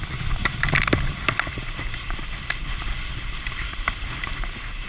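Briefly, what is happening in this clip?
Wooden dog sled running over a packed-snow trail: a steady hiss of the runners sliding on snow.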